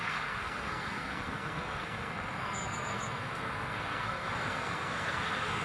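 Bulleid West Country class Pacific steam locomotive hauling a train of coaches: the rumble of the working engine and train, growing steadily louder as it approaches. A small bird chirps a few times about halfway through.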